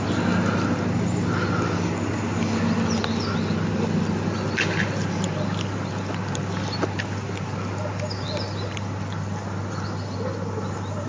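A cat eating wet food, faint chewing ticks over a steady low hum, with one sharp click about four and a half seconds in.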